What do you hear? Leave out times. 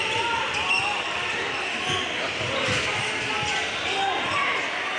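Game sound on a basketball court: a basketball bouncing on the hardwood floor now and then, amid a steady hubbub of players' and spectators' voices echoing in a large gym.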